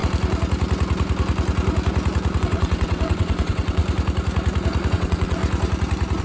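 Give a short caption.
Single-cylinder diesel engine running steadily with an even, fast thumping beat, driving a tube well pump through a flat belt.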